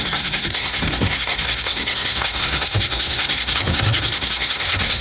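Wire balloon whisk beating eggs in a stainless steel bowl, its wires scraping and rattling against the metal in rapid, even strokes. It stops abruptly at the end.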